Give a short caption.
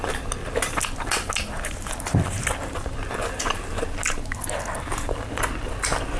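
Close-up eating sounds of two people chewing and biting into spicy noodles and saucy chicken, with many small wet mouth clicks and smacks.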